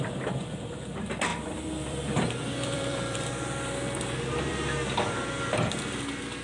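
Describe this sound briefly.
Hitachi hydraulic excavator's diesel engine running steadily under load, with repeated sharp cracks and knocks as the bucket breaks and pushes brush and small trees.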